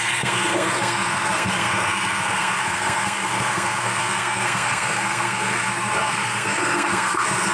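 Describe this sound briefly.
Chicken pieces sizzling in a frying pan, with a metal spatula stirring them.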